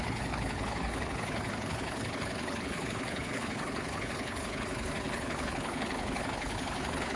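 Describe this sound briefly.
A 2016 DAF LF210 truck's four-cylinder diesel idling steadily.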